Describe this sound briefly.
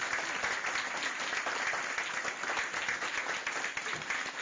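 Audience of schoolchildren and adults clapping.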